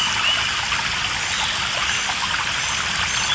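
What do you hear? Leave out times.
Running water trickling steadily.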